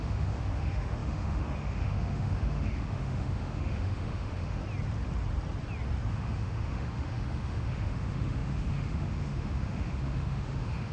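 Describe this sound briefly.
Riverside ambience: a steady rush of gently flowing river water under a low rumble.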